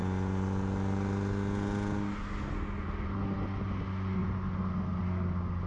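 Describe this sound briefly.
Mazda MX-5 NB's four-cylinder engine heard at the tailpipe of its decat exhaust (catalytic converter removed) while driving. The note climbs under throttle several times and falls back as the throttle is lifted.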